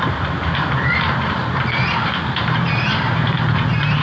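Outdoor background with a steady low hum and a few faint, short bird chirps, about a second in and again around the middle.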